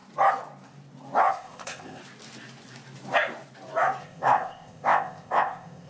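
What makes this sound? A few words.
dog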